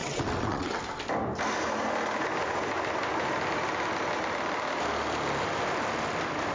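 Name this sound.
reciprocating saw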